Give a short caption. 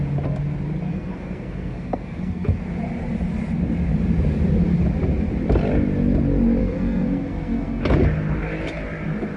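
A motor vehicle engine running steadily.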